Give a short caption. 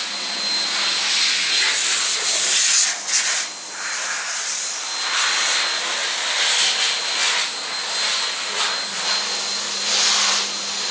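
Pet grooming blower dryer blowing air through its hose onto a dog's coat: a steady motor hum and faint high whine under a loud rush of air that swells and dips as the nozzle is moved over the fur.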